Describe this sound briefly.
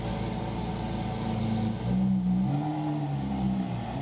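Lamborghini Aventador S's V12 on a full Capristo exhaust, running loud as the car rolls off at low speed.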